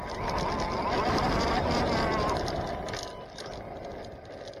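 Arrma Infraction 3S brushless RC car driving fast on asphalt, heard from a camera mounted on the car: motor and gear whine mixed with tyre and chassis rattle. It is loudest a second or two in, then eases off.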